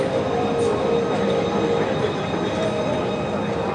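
N700 series Shinkansen train running along an elevated viaduct: a steady rolling rumble with a faint held whine over it.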